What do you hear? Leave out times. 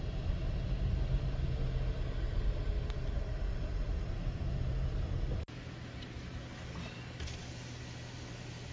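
2017 Toyota Tacoma TRD Off-Road pickup driving on a gravel road, heard from inside the cab: a steady low rumble of engine and tyres on gravel.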